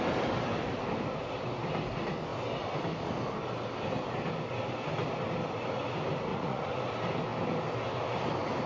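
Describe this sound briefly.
JR Freight container train passing close by, hauled by an EF210 electric locomotive.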